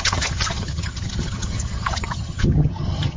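Quick irregular clicks and patters as live giant river prawns (golda) are shaken out of a net into a plastic crate, over a steady low hum. About two and a half seconds in, this gives way to a louder low rumble.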